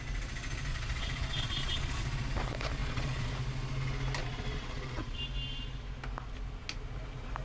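Sharp plastic clicks and taps as the housing parts of a disassembled Nokia phone are handled and set down on a workbench, over a steady low mechanical hum. Two brief high warbling tones sound about one and a half seconds in and again around five and a half seconds.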